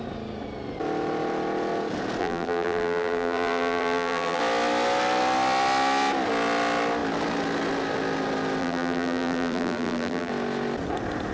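Honda VFR750F's V4 engine with gear-driven cams, revved with the bike standing still. The revs climb steadily for several seconds, drop sharply, then ease down slowly with a couple of short blips, and the sound fades near the end.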